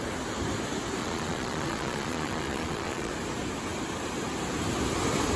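Heavy ocean surf of big, closing-out sets breaking and washing toward shore: a steady rushing wash of water noise that grows a little louder about four and a half seconds in.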